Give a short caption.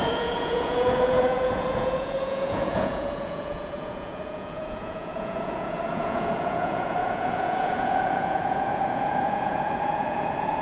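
Madrid Metro Serie 3000 train pulling away and accelerating. Its traction motors whine in several tones that rise slowly in pitch throughout, over a steady rolling noise from the wheels on the rails.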